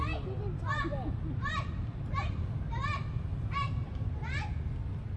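Children playing and calling out in river water, with a short high call that rises and falls, repeated about every three quarters of a second, over a steady low rumble.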